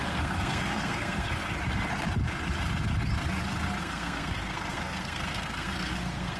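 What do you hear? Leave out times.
Kubota L50 turbo tractor's diesel engine running steadily as it pulls a disc harrow across sandy ground.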